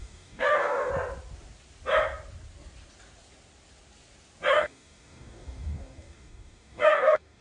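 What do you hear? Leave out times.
Dog barking.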